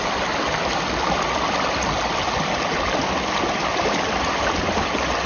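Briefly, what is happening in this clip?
River water flowing and rushing steadily.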